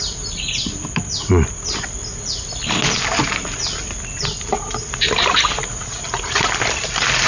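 Steady high buzz of forest insects, broken by a sharp snap about two and a half seconds in and a few lighter clicks. Near the end comes rustling and light splashing as a hand works in a shallow swamp pool.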